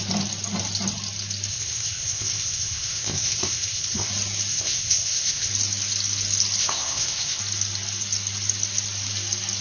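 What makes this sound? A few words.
frying food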